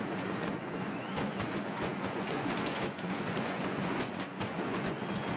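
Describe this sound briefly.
A loud barrage of aerial fireworks: continuous crackling and bangs with no break.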